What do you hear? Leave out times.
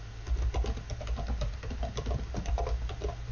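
Typing on a computer keyboard: a quiet, irregular run of key clicks.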